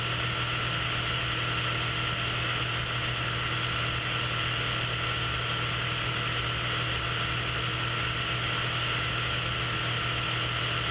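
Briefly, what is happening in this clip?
Propeller engine of a small aircraft running steadily in flight, with a steady rush of air behind it.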